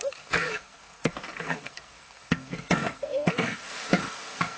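Chili paste sizzling in hot oil in a wok while a metal spatula stirs and scrapes it, with repeated sharp scrapes and clinks of the spatula on the pan and a few short squeaks.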